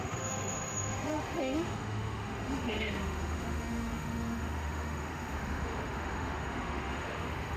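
Steady road-traffic noise from cars and buses on a city street, with a few brief snatches of passing voices.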